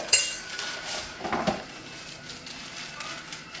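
A measuring cup knocking against a mixing bowl while powdered sugar is scooped and measured in. There are two sharp, ringing clinks in the first half second, then softer scraping clinks about one and a half seconds in.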